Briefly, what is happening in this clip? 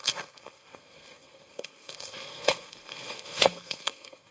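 Hatchet chopping firewood on a wooden chopping block: a quick cluster of lighter knocks early on.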